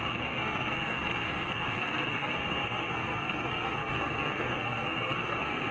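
Airliner cabin noise in flight: a steady rush of engine and airflow with a thin high whine running through it.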